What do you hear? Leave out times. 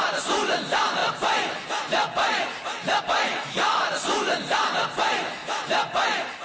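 A large crowd of men shouting religious slogans in unison.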